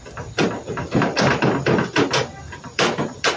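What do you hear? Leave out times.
Hand tools and metal parts clinking, knocking and rattling as a golf cart is taken apart by hand.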